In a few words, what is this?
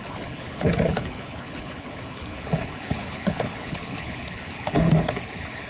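water splash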